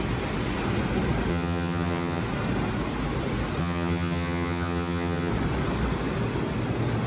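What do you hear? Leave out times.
Steady rush of heavily falling water, a waterfall-like downpour played loudly through loudspeakers in a large dark hall, with a deep low rumble under it.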